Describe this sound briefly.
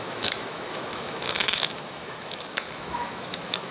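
Small plastic-and-brass handling sounds as a clear siphon tube is pushed onto the brass fitting inside a foam cannon's plastic bottle cap: scattered light clicks and rubbing.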